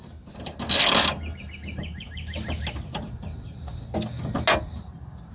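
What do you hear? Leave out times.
Ratchet wrench with a 10 mm socket tightening the nuts that hold the door glass to the window regulator.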